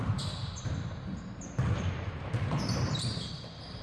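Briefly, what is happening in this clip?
Basketball bouncing and being dribbled on a hardwood gym floor, with sharp knocks scattered throughout. Players' voices call out over it, echoing in the large hall.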